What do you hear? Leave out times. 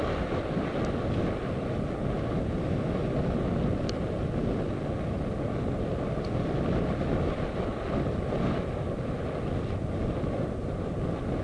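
Steady wind rumble buffeting the microphone, with a few faint clicks.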